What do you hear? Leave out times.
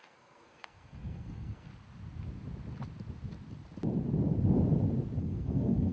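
Wind buffeting the microphone in gusts.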